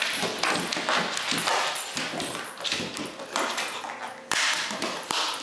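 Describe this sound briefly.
Rottweiler chewing and worrying a plastic frisbee: a continuous jumble of clicks and scrapes of teeth on the plastic, mixed with the dog's own vocal noises.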